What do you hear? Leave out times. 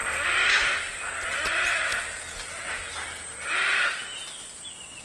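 Long-tailed macaques calling: three drawn-out, noisy calls.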